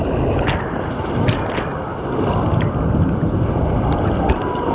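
Churning, rushing water of a fast water-park wave river splashing around a swimmer, with scattered splashes and wind buffeting the microphone.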